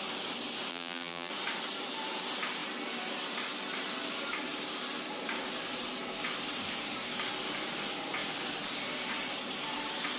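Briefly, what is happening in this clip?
HVLP turbine spray gun spraying refinishing coating: a steady hiss of air and atomised paint over the hum of the turbine blower.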